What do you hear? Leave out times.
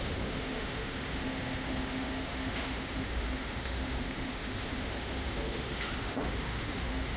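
Steady kitchen background noise with a faint low hum, broken by a few short clicks.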